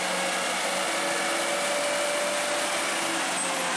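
Diesel engine of a loaded goods truck running as the truck drives past close by, a steady loud drone with engine tones over road and engine noise.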